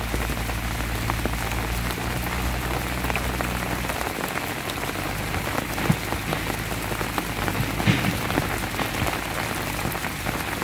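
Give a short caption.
Heavy rain falling steadily, with many sharp drop ticks close by, as on an umbrella overhead.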